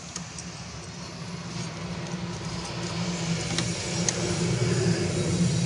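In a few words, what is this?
vehicle engine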